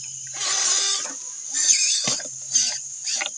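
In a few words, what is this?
cricket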